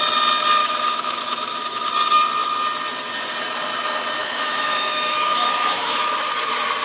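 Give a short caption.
Bandsaw with a carbide-tipped Laguna Resaw King blade resawing a board of dry dogwood: a loud, steady, high-pitched cutting whine.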